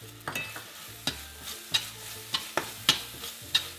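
Slotted metal spatula scraping and knocking against a stainless steel frying pan as a thick chili and fermented bean paste sauce is stirred and fried, with sizzling underneath. The scrapes come about two or three a second.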